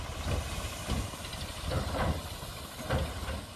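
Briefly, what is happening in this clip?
Diesel tractor engines running steadily with a low rumble.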